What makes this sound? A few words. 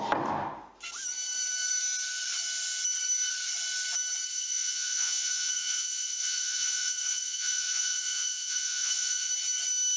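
router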